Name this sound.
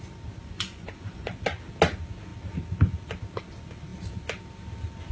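kitten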